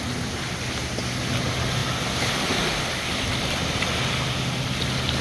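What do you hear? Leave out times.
Small waves washing onto a sandy beach, with wind on the microphone and a steady low drone underneath.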